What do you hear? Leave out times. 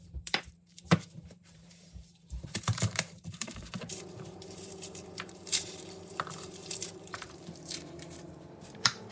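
Chef's knife chopping garlic cloves on a bamboo cutting board.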